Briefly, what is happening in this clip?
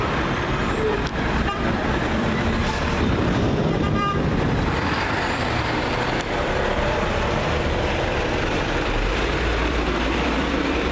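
Garbage trucks running close by at low speed, one of them a CNG-fuelled packer truck.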